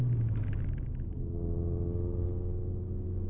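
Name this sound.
car engine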